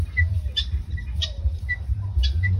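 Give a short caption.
Helmeted guineafowl calling.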